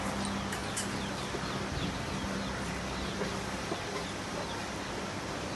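Chicks peeping faintly in short, high, falling notes, with a few soft clucks from the mother hen.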